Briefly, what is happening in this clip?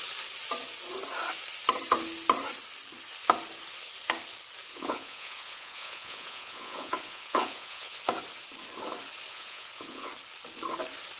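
Sliced onions and spice masala sizzling in oil in a stainless steel kadai, a steady hiss, while a metal spatula stirs them, scraping and clinking against the pan at irregular intervals. The onions are being fried until golden brown.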